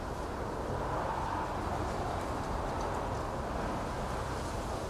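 Steady background room noise with a low hum and no distinct events.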